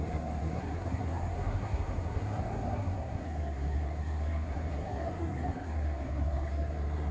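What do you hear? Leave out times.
City bus engine and drivetrain rumbling, heard from inside the cabin, while the bus is under way.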